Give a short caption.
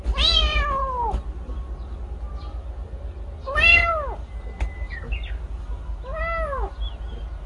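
Young tabby kitten, separated from its mother, meowing.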